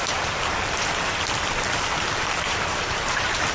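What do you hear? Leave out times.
Heavy rain falling steadily: a dense, even hiss with many scattered sharp drop ticks.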